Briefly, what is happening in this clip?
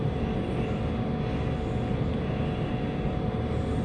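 Steady machine hum with a low rumble, like a running household appliance or fan.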